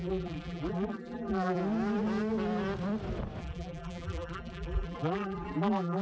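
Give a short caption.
A 125cc two-stroke motocross bike engine revving hard, its pitch climbing and dropping over and over as the throttle is opened and closed.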